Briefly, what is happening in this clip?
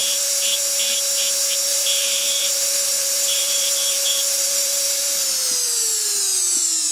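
High-speed rotary carving handpiece whining steadily at a high pitch, with short scratchy bursts as the bit cuts into the nickel's surface.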